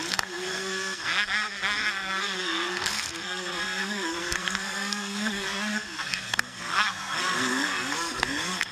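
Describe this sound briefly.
A vintage motocross bike's engine racing, heard from on board: its pitch rises and falls constantly as the throttle opens and closes.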